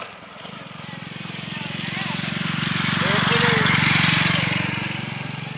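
A motorcycle passing on the road: its engine and tyre noise grow louder for about three seconds, then begin to fade near the end.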